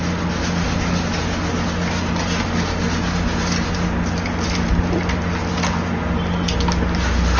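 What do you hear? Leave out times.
Paintbrush working paint on canvas: faint scratching and rubbing strokes over a steady electrical hum.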